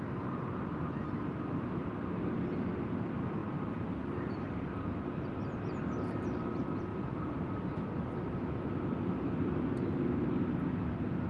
USACE EDP Romeoville, IL, USA - Asian Carp Electric Fence Dispersal Barrier
The last line of defense in an ecological nightmare scenario in the making. This site along the Illinois Canal, between an oil refinery and a coal pile, is the US Army Corps of Engineers latest, experimental attempt to keep the invasive Asian Carp from migrating past Chicago and into Lake Michigan. The water just north of this bridge is charged using sunken electrodes, thus discouraging the asian carp (and most other fish) from swimming further north, towards the city of Chicago and, eventually, invading the Great Lakes beyond. Natural echo enhanced by bridge acoustics.